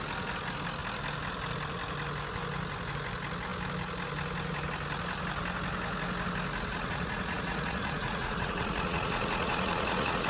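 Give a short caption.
A 7.3-litre Powerstroke turbo-diesel V8 idling steadily.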